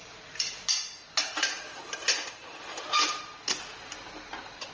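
A stainless steel pressure cooker's lid being put on and its handle locked against the pot's handle: a quick series of metal clicks and knocks, one with a brief ring. The clicks stop about four seconds in.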